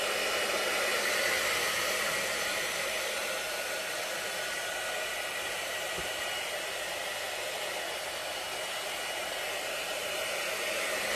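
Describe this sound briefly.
Handheld hair dryer blowing steadily, a continuous rush of air over a faint motor hum, swelling and easing slightly as it is moved about over the plate. It is drying wet Mod Podge glue on a decoupage napkin.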